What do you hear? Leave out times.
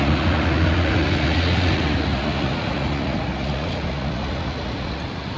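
Heavy diesel truck engine running.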